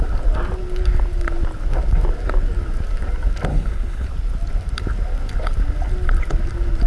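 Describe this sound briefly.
Underwater sound picked up by a submerged camera.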